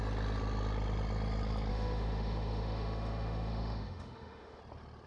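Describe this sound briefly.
Pickup truck's engine running steadily at low speed while towing a trailered trimaran.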